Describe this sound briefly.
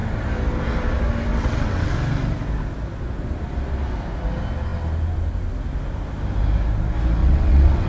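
Ambient road-traffic sound.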